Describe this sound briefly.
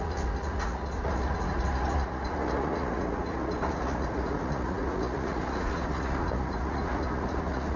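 Freight train of covered hopper cars rolling past, with a steady rumble and clatter of steel wheels on the rails.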